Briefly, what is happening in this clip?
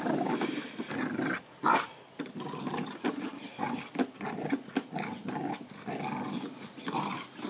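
Pit bull growling in irregular bursts as it bites at and shoves a push lawn mower that is not running, with a few sudden loud sounds scattered through.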